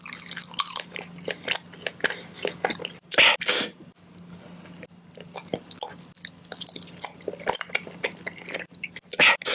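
Close-miked chewing of soft gummy candies: dense wet squishing and sticky mouth clicks, with a louder burst about three and a half seconds in. A faint steady hum sits underneath.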